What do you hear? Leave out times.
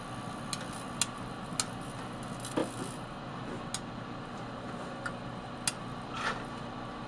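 Microwave oven running with a steady hum while the electron gun from a CRT arcs inside it: sharp snapping clicks scattered throughout.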